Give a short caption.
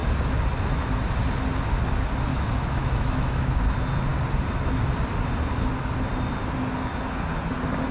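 Steady low rumble of city road traffic, with a few faint short high chirps now and then.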